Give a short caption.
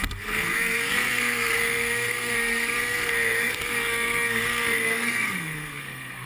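Two-stroke snow machine engine being ridden hard through deep snow.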